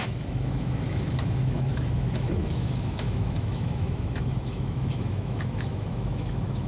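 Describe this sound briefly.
Impact wrench hammering on the wheel nuts of a dump truck wheel in four bursts.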